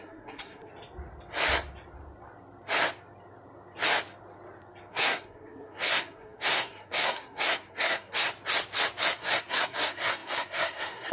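Short puffs of breath blown close into a phone's microphone, imitating a steam train's chugging. A few slow puffs gather speed to about four a second, then a sharp click cuts them off near the end.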